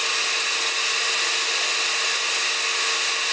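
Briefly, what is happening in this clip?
Countertop blender motor running steadily, with a steady whine, pureeing cooked tomatoes, serrano chiles and garlic with oil into a salsa.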